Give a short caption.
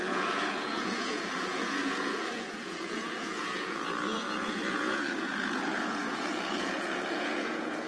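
Several motocross bike engines running at once, their pitch wavering up and down as the riders rev and accelerate around the track.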